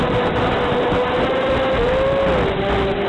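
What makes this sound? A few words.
model airplane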